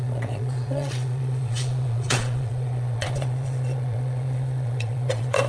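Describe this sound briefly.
A wooden spatula knocks and scrapes in a frying pan of ground beef.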